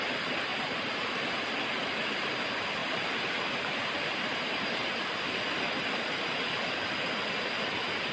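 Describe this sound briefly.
Fast-flowing river rushing over rocks and rapids: a steady, unbroken rush of water.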